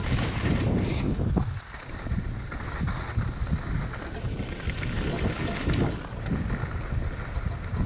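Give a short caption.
Wind rushing and rumbling over a camera microphone moving fast down a snowy slope.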